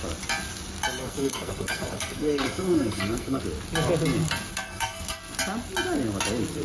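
Metal spatulas clacking and scraping on a hot iron teppan griddle, a sharp clack every second or so, while a mound of chopped green onions and vegetables sizzles as it is shaped.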